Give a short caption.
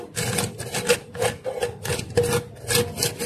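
Fingers rubbing and pressing butter paper against the inside of an oiled stainless steel pot.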